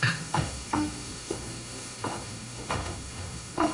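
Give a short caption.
Diced onion sizzling in melted butter in a pot, with a wooden spoon stirring it and knocking against the pot again and again.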